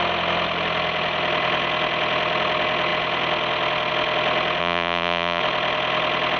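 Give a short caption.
1988 Dodge 2.2-litre turbocharged four-cylinder engine idling steadily at operating temperature.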